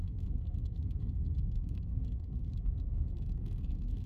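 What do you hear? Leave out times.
Car cabin noise while driving on a wet road: a steady low rumble of engine and tyres.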